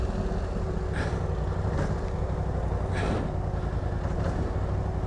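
Polaris Scrambler XP 1000 ATV's twin-cylinder engine running steadily at low speed as the quad crawls over a muddy trail, with a few short, sharper noises over it about a second apart.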